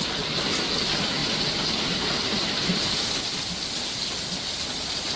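Heavy rain mixed with hail pelting down in a steady, dense hiss, with scattered sharp ticks of hailstones striking.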